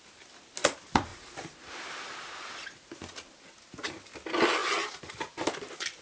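A blade slitting the packing tape on a cardboard shipping box, then the box's flaps pulled open and rustled, with a few sharp knocks and scrapes.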